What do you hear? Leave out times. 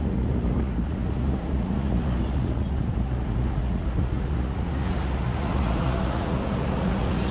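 Motor traffic running past on the road beside a downhill mountain bike, over steady wind noise on the action camera's microphone.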